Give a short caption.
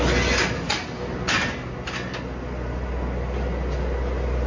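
MAN TGX truck's diesel engine running steadily with a low hum.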